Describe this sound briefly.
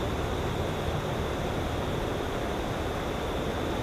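Lakeside outdoor ambience.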